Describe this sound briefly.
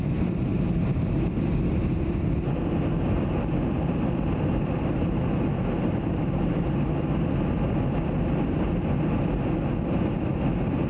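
Airliner cabin noise in flight: a steady, even rumble of engines and rushing air, heaviest in the low range.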